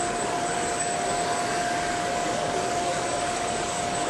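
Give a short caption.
Steady, loud background noise of a busy machine-tool trade-show hall.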